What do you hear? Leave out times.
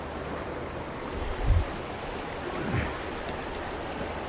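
Shallow river running over a gravel and cobble bed: a steady rush of water.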